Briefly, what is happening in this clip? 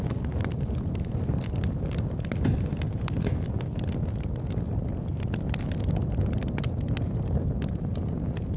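Wood fire crackling in a fireplace: a steady low rumble of flames with irregular sharp pops and snaps.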